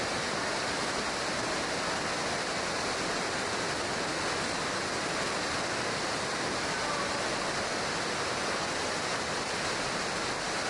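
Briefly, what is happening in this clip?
Steady rush of water from water slides gushing into a splash pool.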